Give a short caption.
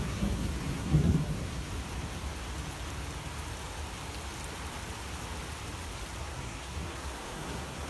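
Thunder rolling overhead.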